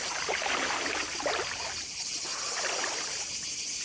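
Pool water splashing and lapping with a swimmer's breaststroke arm strokes: a run of small, irregular splashes over a steady hiss.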